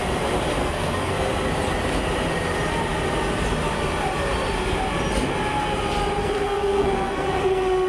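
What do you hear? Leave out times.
On-board running sound of a JR East E721-500 series electric train with a Mitsubishi IGBT-VVVF inverter: steady rail and motor noise.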